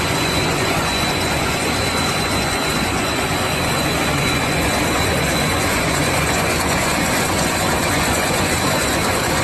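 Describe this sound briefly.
Core-filling puffed snack extruder line running.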